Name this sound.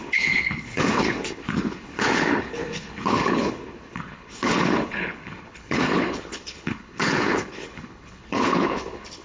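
tennis ball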